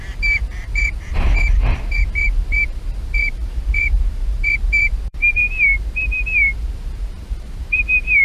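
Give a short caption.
Wigeon-style duck whistling: a run of short, high whistled notes.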